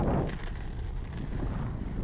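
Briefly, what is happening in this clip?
Inline skate wheels rolling over rough, cracked asphalt, with wind buffeting the microphone.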